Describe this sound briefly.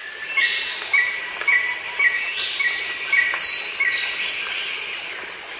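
Birds calling and singing.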